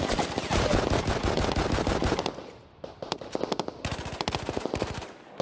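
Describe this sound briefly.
Sustained automatic gunfire in rapid bursts.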